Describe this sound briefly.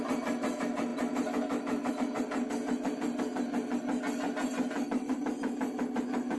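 Chenda melam: a group of chenda drums beaten with sticks in a fast, dense, unbroken rhythm, loud throughout.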